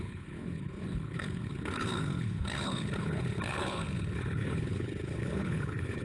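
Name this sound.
ATV engine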